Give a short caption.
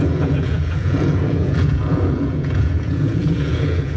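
Action-film fight soundtrack.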